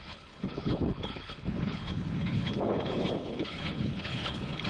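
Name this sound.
chairlift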